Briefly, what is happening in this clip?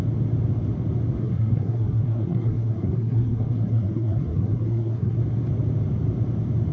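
Boeing 777-200 in flight heard from inside the passenger cabin: the steady, deep drone of its engines and the airflow past the fuselage, with no change in pitch or level.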